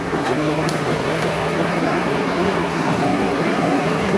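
A steady mechanical hum with a hiss, growing louder right at the start and then holding even, with a couple of faint high clicks about half a second and a second in.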